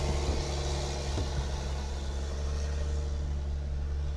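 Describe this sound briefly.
Inside a moving car in city traffic: the steady low rumble of engine and road.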